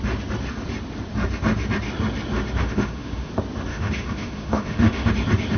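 Blue block crayon rubbed on paper in quick, repeated shading strokes: a faint, scratchy rubbing.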